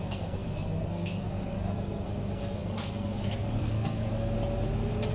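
Cabin sound of a Scania K230UB city bus on the move: its five-cylinder diesel runs with a steady low drone, a faint whine slides in pitch over it, and the interior gives a few brief rattles and clicks.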